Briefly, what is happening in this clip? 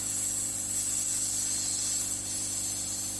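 Hot air rework station blowing air from its wand: a steady hiss over a constant low hum.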